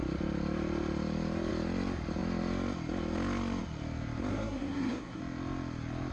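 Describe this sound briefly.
Yamaha dirt bike engine being ridden, heard from the rider's helmet.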